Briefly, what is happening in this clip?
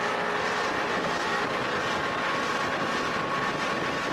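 Two-stroke outboard motor running under way on a boat.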